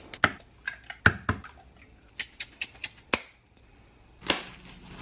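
Sharp, irregular clicks and knocks of kitchen handling at a gas stove as eggs are cracked into a frying pan, about a dozen over the first three and a half seconds, then a short hiss about four and a half seconds in.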